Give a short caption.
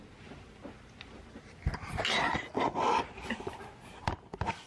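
Stifled giggling close to the microphone, in short bursts.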